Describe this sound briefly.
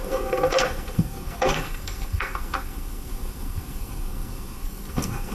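A few small clicks and taps from handling an old radio's cabinet while a control knob is pushed onto its shaft.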